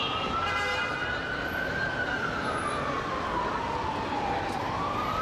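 Fire truck siren sounding a slow wail: the pitch climbs for about two seconds, sinks for nearly three, then climbs again near the end, over steady street noise.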